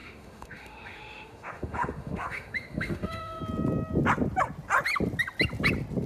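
Several dogs barking and yipping as they play, starting about one and a half seconds in and growing busier and louder, with a couple of drawn-out high notes among the barks.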